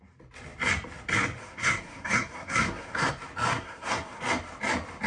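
A coarse 4 TPI ripsaw ripping a board along the grain in fast, even strokes, a little more than two a second, starting just under half a second in. The saw cuts quickly, a sign that its teeth are still sharp.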